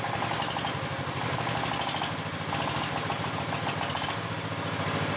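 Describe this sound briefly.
Single-cylinder S-1100 16 HP diesel engine test-started after service.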